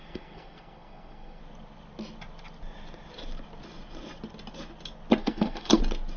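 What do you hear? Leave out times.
A clear plastic deli cup being handled inside a glass tarantula enclosure: light plastic scrapes and taps.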